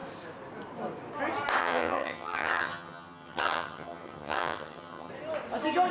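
A slow handclap: four sharp claps about a second apart, with men's voices talking over the first of them.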